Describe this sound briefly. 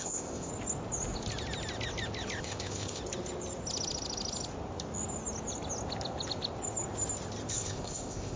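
Flock of small songbirds chirping: many short, high, thin calls and a few quick trills, scattered and overlapping.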